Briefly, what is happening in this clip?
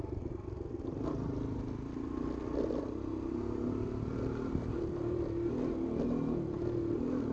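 Small motorbike engine running steadily as it rides along, with low wind and road rumble.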